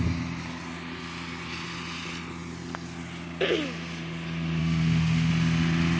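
Kubota G5200 diesel mower's engine running steadily at a distance, growing louder about four and a half seconds in as the mower comes closer. A short falling cry sounds about halfway through.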